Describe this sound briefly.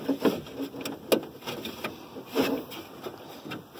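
Plastic dash bezel of a Ram pickup being unclipped and handled.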